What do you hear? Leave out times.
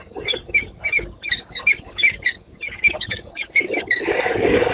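Young peregrine falcons calling.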